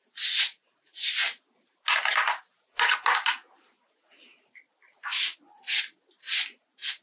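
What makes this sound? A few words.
razor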